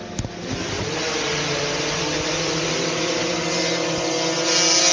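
Racing snowmobile engine climbing in pitch about a second in, then running flat out at high revs, growing louder near the end. A couple of short clicks right at the start.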